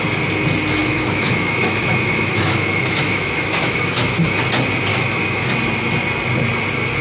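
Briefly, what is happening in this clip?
Scattered light clicks and taps of plastic air-conditioner parts being handled and wiped.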